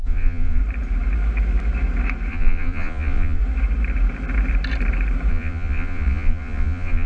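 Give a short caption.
Side-by-side UTV's engine and drivetrain running while driving along a rough dirt trail, heard close from the vehicle itself.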